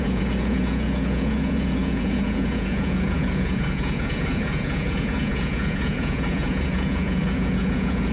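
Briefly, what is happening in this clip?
MerCruiser 3.0 inline four-cylinder marine engine idling steadily at about 500 rpm, a little low, run briefly without cooling water.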